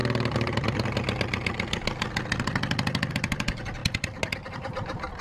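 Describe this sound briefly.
Twin-cylinder mower engine running roughly through straight exhaust pipes, with a steady drone and many sharp pops.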